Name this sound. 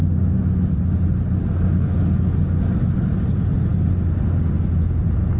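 pickup truck engine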